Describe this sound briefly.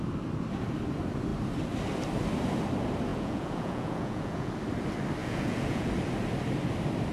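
Ocean surf: a steady low rush.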